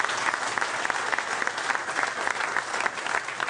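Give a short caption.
Audience applauding.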